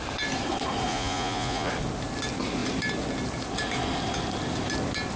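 Steel hand tools in a tool tray clinking together as they are rummaged through: about a dozen light, ringing metal clinks at irregular intervals.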